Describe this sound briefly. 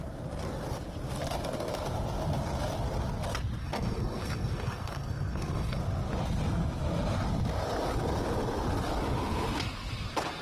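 Skateboard wheels rolling over rough concrete in a steady rumble, with a few sharp clacks of the board.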